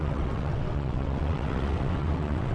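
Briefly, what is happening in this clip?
Steady road traffic noise, an even hum with no single vehicle standing out.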